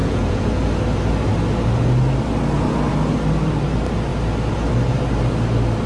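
Street traffic: a steady rumble of road noise, with a vehicle's low engine hum swelling twice, about two and five seconds in.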